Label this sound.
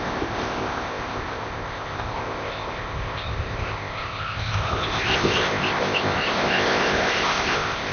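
wind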